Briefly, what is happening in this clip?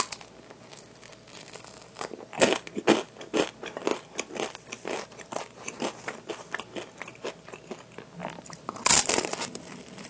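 Close-miked eating: a soft bakery bun bitten into.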